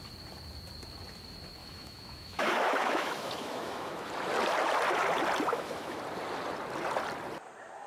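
Grey heron making three rough, noisy bursts of sound: a sudden loud one about two and a half seconds in, then two that swell and fade. Before them there is only a faint steady background with a thin high whine.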